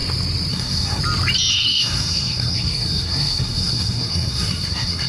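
Marsh ambience: a steady, high-pitched insect drone over a low, steady rumble, with one short bird call about one and a half seconds in.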